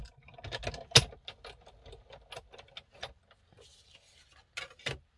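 Manual hand-cranked die-cutting machine running a die and card through its plates: two loud knocks in the first second or so, a string of quicker, fainter clicks, and two more knocks near the end.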